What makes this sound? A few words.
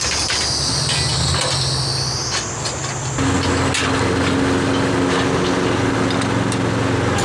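bicycle repair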